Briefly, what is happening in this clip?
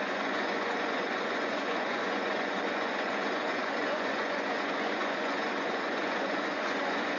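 Karosa B941 articulated city bus engine running as the bus drives, a steady rumble.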